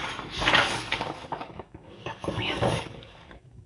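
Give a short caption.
Soft whispering in short breathy phrases, mixed with the rustle and flap of paper sheets and newspaper flyers being leafed through and lifted, in four bursts with short pauses between.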